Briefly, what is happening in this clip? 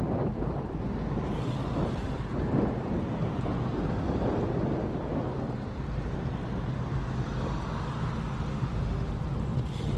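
Steady low rumble of wind and road noise on a camera riding on a moving road bicycle.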